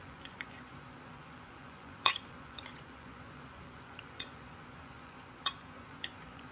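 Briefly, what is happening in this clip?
Metal fork clinking and scraping against a ceramic plate as it digs into baked pasta: about eight sharp, irregular clinks.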